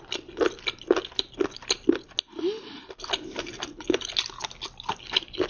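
Close-miked wet chewing and mouth smacks from eating saucy spicy stir-fried octopus with flat glass noodles, a quick run of sharp squishy clicks several times a second.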